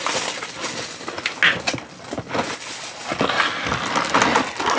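Plastic packaging crinkling and rustling, with scattered clicks and scrapes, as a new keyboard is unwrapped from its box.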